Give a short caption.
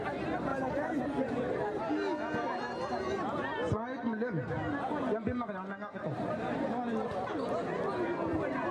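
Continuous speech: several voices talking over one another, without pause.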